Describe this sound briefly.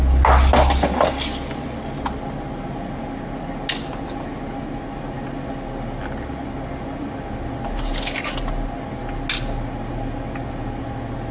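Small hard clicks and clinks of a precision screwdriver, tiny screws and a plastic screw tray being handled during laptop disassembly.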